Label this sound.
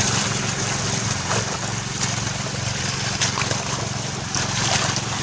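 water pipe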